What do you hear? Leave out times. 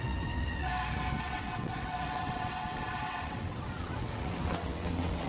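A horn-like sound: a held tone that rises slightly.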